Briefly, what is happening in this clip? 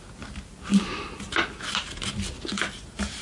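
A sheet of letter-size paper being folded by hand: quiet, irregular crinkles and rustles as the paper is moved and its creases are pressed flat.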